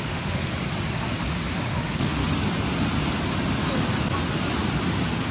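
Rushing river water, a steady even noise with most of its weight low down.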